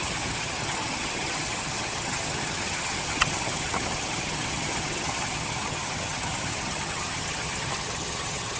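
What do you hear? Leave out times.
Heavy rain pouring down in a storm.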